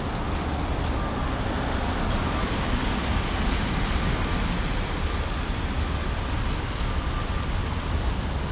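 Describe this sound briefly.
City street traffic: steady road noise of passing cars.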